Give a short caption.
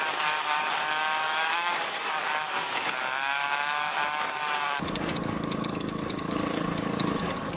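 Off-road motorcycle engine running under way, its note rising and falling with the throttle.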